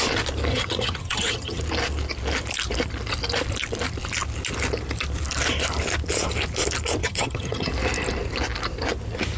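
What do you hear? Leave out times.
Close-miked eating by hand: chewing and crunching of food, with scrapes and crisp clicks as fingers pick grilled tilapia, rice and blanched vegetables off a banana leaf.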